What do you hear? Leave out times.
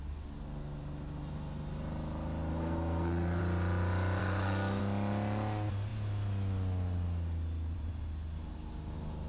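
BMW E36's swapped-in M54B30 3.0-litre straight-six, breathing through headers and a Supersprint racing exhaust, pulling hard through the gears on a winding run.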